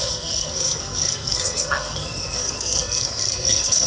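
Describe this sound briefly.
Small pet birds chirping softly.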